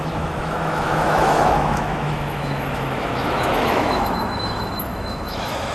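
Road traffic passing on a street, its noise swelling twice, about one and a half seconds in and again about three and a half seconds in. A faint, steady high whine joins in the second half.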